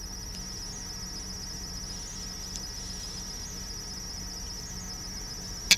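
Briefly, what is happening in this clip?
Crickets chirping in a steady high trill.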